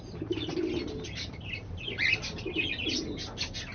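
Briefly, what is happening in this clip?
Fischer's lovebirds chirping in short, high calls among many sharp ticks of pecking at leaves.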